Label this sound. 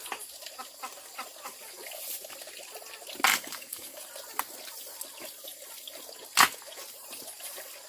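wood knocking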